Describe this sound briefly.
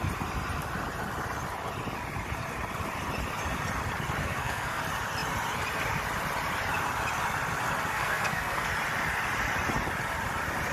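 Massey Ferguson 9500 tractor's diesel engine running steadily under load while pulling a tillage implement through dry soil.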